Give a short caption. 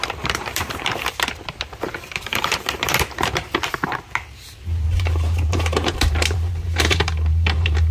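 Dry cat-food kibble rattling and clicking irregularly as it is handled and scooped from its bag, with the bag rustling.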